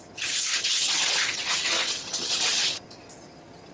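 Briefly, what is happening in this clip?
Small metal magnets clicking as they are pulled off a metal baking sheet and gathered up, in sharp single clicks.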